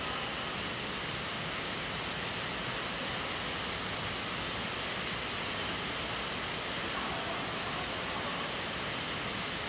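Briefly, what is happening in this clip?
Loud, steady rushing noise, even and unchanging, with no distinct racket strikes standing out from it.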